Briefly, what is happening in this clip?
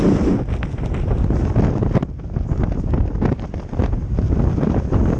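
Loud rushing wind buffeting the microphone of a camera during a tandem skydive, gusting unevenly.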